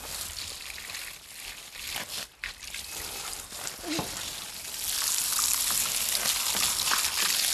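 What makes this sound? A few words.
hose spray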